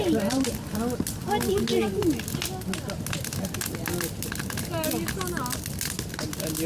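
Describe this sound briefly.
Wood fire crackling in the open fireboxes of a brick-built wood-fired kiln, with many sharp, irregular pops throughout. People talk in the background.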